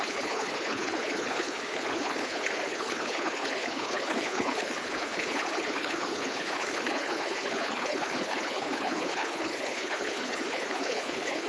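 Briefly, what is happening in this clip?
A brook flowing steadily: an even, unbroken rush of running water with no pauses or changes.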